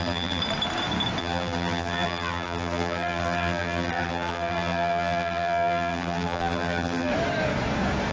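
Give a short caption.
Busy street traffic with a crowd talking in the background: vehicle engines running and a large semi-trailer truck driving slowly past.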